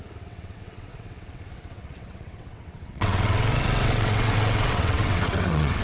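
Yezdi Scrambler's 334 cc single-cylinder four-stroke engine running as the bike rolls at low speed. About two and a half seconds in, the sound jumps abruptly to a much louder engine with a rushing noise over it, and near the end the engine briefly rises in pitch.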